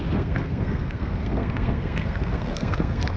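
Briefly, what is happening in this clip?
Wind buffeting the microphone and wet-road rumble from a scooter riding in the rain, with scattered taps and clicks throughout.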